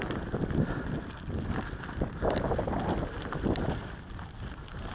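Wind buffeting the microphone of a camera riding on a moving mountain bike, over tyres rolling on a loose gravel and wood-chip track. A few sharp rattles from the bike, one louder about two-thirds of the way through.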